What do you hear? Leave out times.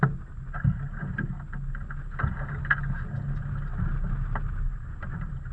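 Small fishing boat rocking on choppy water: a steady low rumble with frequent irregular knocks and slaps of water against the hull.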